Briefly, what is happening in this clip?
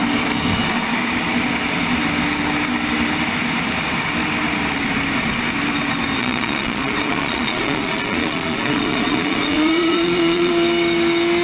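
Racing quad bike's engine heard from a camera mounted on the quad, revving hard with its pitch climbing and stepping down at each gear change.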